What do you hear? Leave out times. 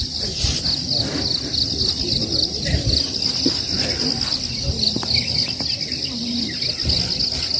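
Night insects trilling in a steady, high-pitched chorus that does not let up.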